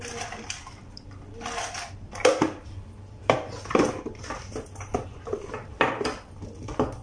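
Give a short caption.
Kitchen clatter: condiment bottles knocking and clinking against each other and a plastic basket as they are picked through.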